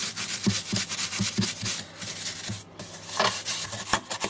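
Soft paintbrush dabbing and brushing matte varnish into a sand-sprinkled background surface: a quick run of short brushing strokes, several a second, with a brief pause about three seconds in.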